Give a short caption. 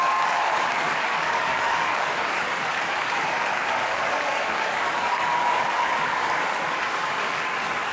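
Large arena crowd applauding at the close of a figure skating program, a standing ovation.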